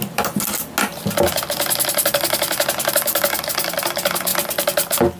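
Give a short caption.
Small metal gearbox parts of a cordless drill clicking and clinking against a metal tray as they are scrubbed with a bristle brush in cleaning fluid. The clicks come irregularly, with light wet brushing between them.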